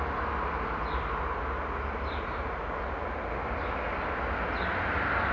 An der Durchfahrtsstraße N17 an einem leicht windigem Sommertag. Die Geräusche vorbeifahrender Fahrzeuge unterbrechen die Stille des Ortes in der neben Vogelstimmen immer wieder das Gluckern von Hühnern zu hören ist.
At the through street N17 during a mild windy summer day. The silence of the village with the sounds of birds and chicken interrupted by the sounds of passing by traffic.
7 August, 13:50